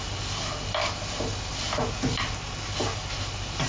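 Silicone spatula stirring and tossing cabbage salad in a metal pot, with a handful of short scrapes and knocks against the pot.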